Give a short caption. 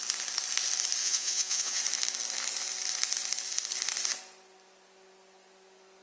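Stick welding #4 rebar with a 7014 rod.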